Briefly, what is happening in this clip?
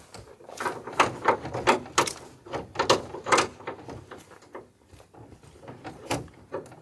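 Ratchet tie-down strap being worked loose from a load: a string of irregular metal clicks and clacks from the ratchet, with rustling of the strap webbing.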